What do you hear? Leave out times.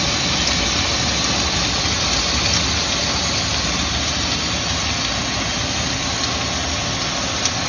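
Snack production-line machinery running: a steady, dense mechanical noise with faint steady whines and no let-up.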